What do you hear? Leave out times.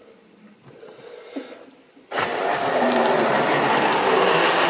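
A model railway train running on the track: its small electric motor whines and its wheels rattle along the rails.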